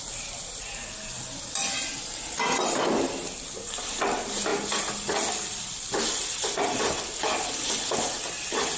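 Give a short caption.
Metal spoon stirring and scraping mashed potato masala in a frying pan over a faint sizzle.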